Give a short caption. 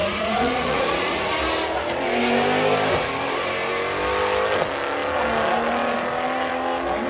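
Drag-racing cars accelerating hard away down the strip.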